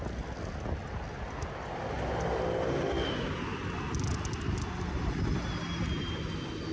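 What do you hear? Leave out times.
Wind rushing over the microphone and tyre rumble from a bike or scooter rolling along an asphalt street.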